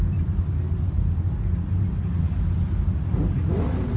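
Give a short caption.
Car engines running at low speed as a Porsche Boxster creeps forward, a steady low rumble throughout.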